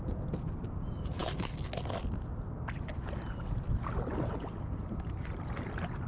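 Water splashing and sloshing against an inflatable kayak in irregular strokes, over a steady low wind rumble on the microphone.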